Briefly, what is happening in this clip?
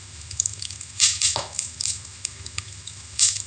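Glowing wood-fire embers crackling, with irregular sharp pops and ticks and a few louder cracks.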